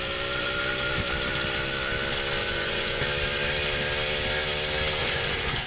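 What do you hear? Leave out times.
Small moped engine running steadily under throttle.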